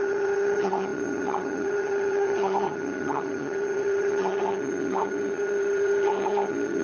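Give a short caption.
Small CNC router engraving an anodized aluminum pet tag.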